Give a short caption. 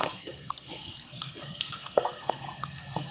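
Wet chewing and lip-smacking on soft, juicy soursop pulp: a series of sharp smacks.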